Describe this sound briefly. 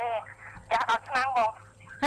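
Speech only: a voice talking in short phrases broken by brief pauses.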